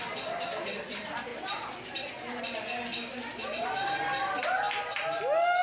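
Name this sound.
rain stick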